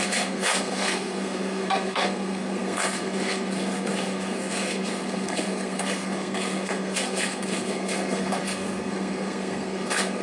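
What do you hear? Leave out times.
A paintbrush working paint across a canvas.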